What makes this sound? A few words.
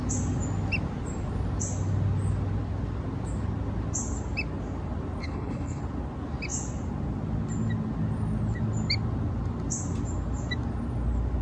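birds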